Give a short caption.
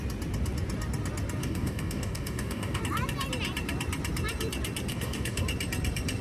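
Street ambience at a signalled pedestrian crossing: the crossing's audio signal ticks rapidly for the walk phase, over passers-by talking and traffic.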